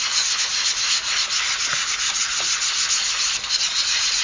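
Fine 400-grit sandpaper rubbed by hand over a hard foam board in quick, even back-and-forth strokes, a steady scratchy hiss, smoothing the board's surface very fine.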